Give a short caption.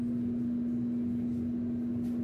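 Steady electric motor hum of running pizzeria kitchen equipment, one low even tone, with a few light clicks and knocks of ingredients and utensils being handled.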